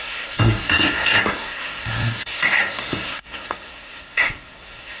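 A metal spatula scraping and clinking against an iron wok and a china plate while lifting out pan-cooked cornmeal cakes, with a few sharp clinks that ring briefly, over a faint sizzle that stops a little past the halfway point.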